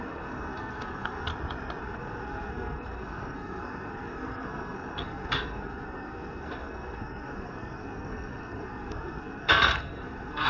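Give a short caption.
A wooden dowel knocking on a hand-held bullet mould during lead bullet casting.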